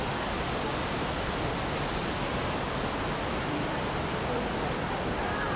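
Steady rushing of water from a waterfall and the shallow stream running over rocks below it, with faint voices of people near the end.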